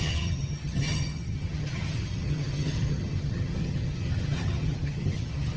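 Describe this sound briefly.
Freight train gondola cars rolling past on the rails, a steady low rumble of wheels and trucks.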